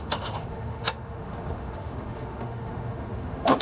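Brake line wrench working a flare nut loose on the clutch slave cylinder's hydraulic line: a few short, sharp metal clicks in the first second and a close pair near the end, over a low steady rumble.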